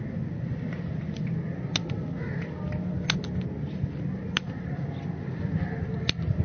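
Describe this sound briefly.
Wrapped lollipops being handled.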